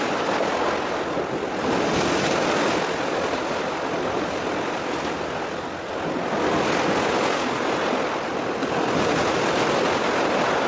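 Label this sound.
sea waves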